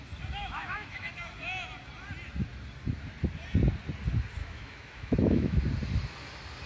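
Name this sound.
players shouting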